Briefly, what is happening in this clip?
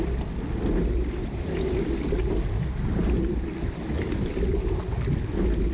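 Wind buffeting the microphone of a bow-mounted camera on a rowing shell, with water rushing along the hull.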